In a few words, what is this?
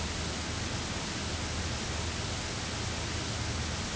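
TV static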